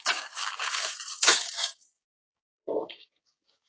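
Thin plastic sleeve crinkling and rustling as it is pulled off a rolled canvas, with a sharp rip about one and a half seconds in, then a brief dull sound near three seconds.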